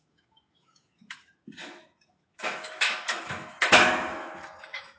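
Light-gauge steel stud framing clanking and ringing as it is worked by hand: a few light clicks, then a quick run of metal knocks, the loudest about four seconds in, with a ringing tail that fades over about a second.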